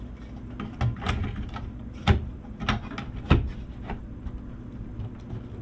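Metal top cover of a Lenovo M720Q mini PC being slid and pressed down onto the chassis by hand, giving a run of irregular clicks and knocks. The cover does not seat fully because the newly fitted fan shroud underneath sits too high.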